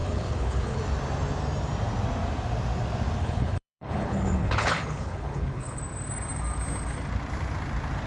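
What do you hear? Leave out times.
City bus engines running close by, idling and pulling away.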